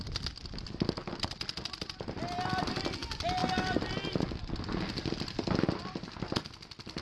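Paintball markers firing rapid strings of shots, many pops a second and overlapping, with voices shouting briefly about two and a half and three and a half seconds in.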